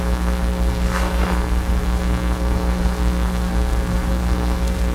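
Steady electrical mains hum, a low buzz with several fixed overtones, over room tone. A faint brief sound comes about one and a half seconds in.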